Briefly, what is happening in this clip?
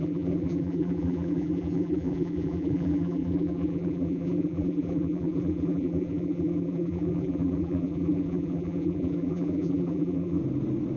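Steady low roar inside an airliner cabin in flight: jet engine and airflow noise.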